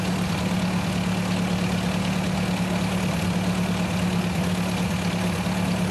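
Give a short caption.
1956 Ford tractor's engine idling steadily, an even low hum that holds unchanged throughout.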